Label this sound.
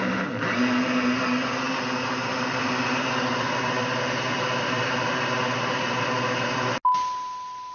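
blender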